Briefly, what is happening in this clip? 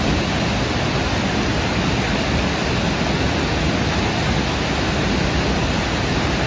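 Steady, loud rush of a whitewater rapid and waterfall pouring over rocks, an even roar of churning water with no let-up.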